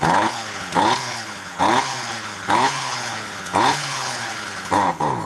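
Poulan two-stroke chainsaw engine running on gasoline poured into the carburetor, its throttle blipped into short rising revs about once a second. Near the end it dies as the fuel runs out.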